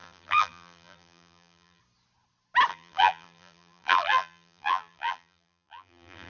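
A small dog yapping: one high yap about half a second in, then a quick run of about seven yaps from around three to six seconds in.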